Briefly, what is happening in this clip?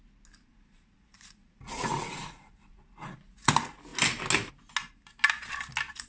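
Hard plastic Lego Duplo pieces clicking, knocking and rattling as they are handled and pressed together, in stretches of quick clicks with a few sharper clacks.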